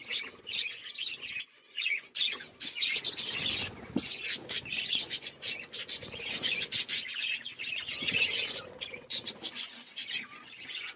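A flock of budgerigars chattering continuously, a dense run of short, high chirps and squawks overlapping one another without pause.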